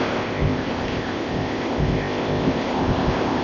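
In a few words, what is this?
ocean surf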